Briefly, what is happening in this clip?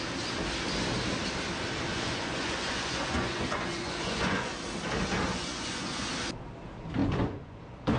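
Commercial pre-rinse spray nozzle hissing against stacked metal sheet pans.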